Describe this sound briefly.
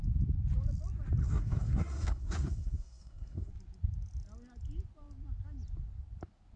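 Wind buffeting the microphone.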